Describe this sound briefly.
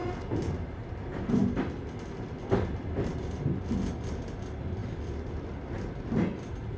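Passenger train wheels knocking over the rail joints of jointed track, heard from inside the car's vestibule.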